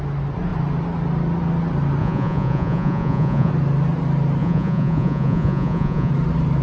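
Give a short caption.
Steady running of a 1957 GMC transit bus's two-stroke diesel engine, heard from inside the bus while it cruises on a highway.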